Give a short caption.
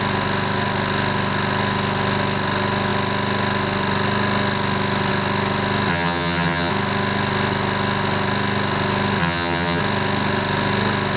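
Briggs & Stratton 8.75 OHV single-cylinder engine on a Toro TimeMaster mower idling steadily while warming up, blades disengaged. The engine is set to sit at this low idle until the blades are engaged, when it revs up.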